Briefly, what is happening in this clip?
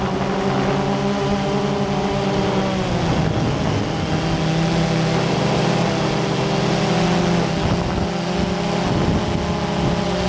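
Quadcopter drone's motors and propellers humming steadily, picked up by the drone's own camera, with wind buffeting the microphone.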